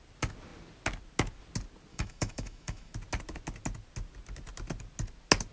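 Typing on a computer keyboard: irregular keystrokes, a few a second, some of them louder than the rest.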